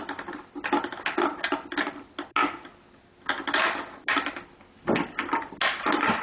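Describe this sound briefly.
Dog crunching ice cubes from a bowl: irregular bursts of chewing with short pauses between them.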